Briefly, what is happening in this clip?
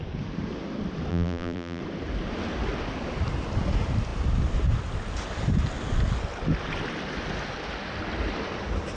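Gusty wind buffeting the camera microphone, with the steady wash of surf on the beach underneath.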